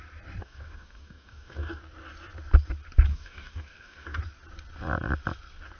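Handling noise from a handheld camera held close to the face inside a car: a steady low rumble, with two sharp knocks, the loudest sounds, about two and a half seconds in.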